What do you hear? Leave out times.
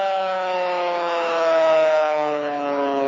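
Electromechanical warning siren winding down after a short run, its pitch falling slowly and steadily.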